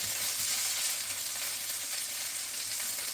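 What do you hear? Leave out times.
Sausage links sizzling steadily in a skillet over a gas burner, with a constant hiss and fine crackling of fat.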